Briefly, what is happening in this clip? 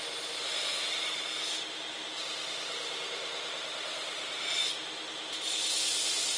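Belt grinder running with a hardened O1 tool-steel knife blade held against the moving belt, a steady grinding hiss as the bevel and edge are ground sharp.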